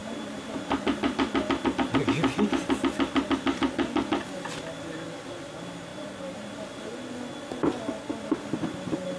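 Plastic bucket being rapidly tapped to shake Apis cerana bees out of it: a fast, even run of about two dozen knocks over three and a half seconds. Near the end comes one sharp knock and a couple of lighter ones.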